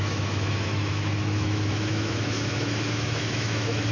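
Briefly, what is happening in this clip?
Truck engine running steadily while driving, heard from inside the cab as a steady low drone with road noise.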